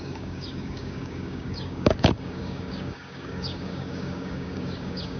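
Sharp double click about two seconds in and a smaller click near the end as the solar panel's cable is connected to the power bank, over a steady low hum, with faint bird chirps.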